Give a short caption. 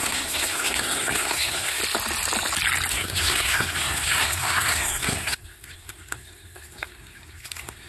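Water from a garden hose running and splashing into a plastic basin of peppers as they are rinsed, with scattered knocks of the peppers being handled.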